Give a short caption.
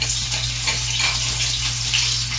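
Flour-coated cauliflower pieces frying in hot oil: a steady crackling sizzle with many fine pops.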